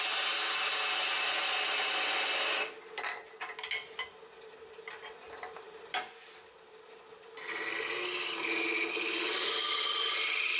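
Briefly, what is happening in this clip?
A hand-held hole saw pressed over a small wooden ball spinning on a wood lathe, rasping it into a true sphere.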